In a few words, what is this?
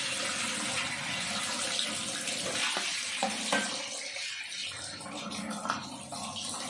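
water tap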